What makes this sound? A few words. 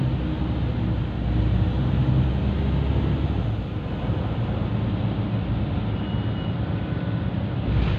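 bus engine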